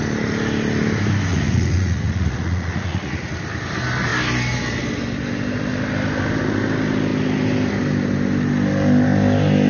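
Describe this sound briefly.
Airbus A321-231's IAE V2500 jet engines running at low taxi thrust, a steady hum and whine whose pitch shifts slowly.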